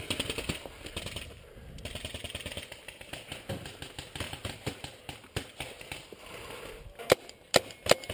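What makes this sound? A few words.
paintball gun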